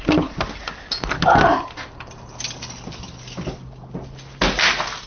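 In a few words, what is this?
door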